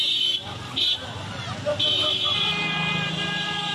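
Motorcycle engine running, rumbling unevenly at first, then settling into a steady hum over the last second and a half.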